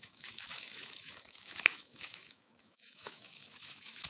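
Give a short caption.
Plastic bubble wrap crinkling under the fingers.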